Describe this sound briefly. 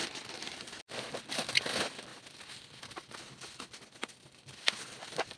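Packaging being opened by hand: a plastic courier mailer and bubble wrap crinkling and tearing as they are handled and slit with a snap-off box cutter, with scattered sharp clicks.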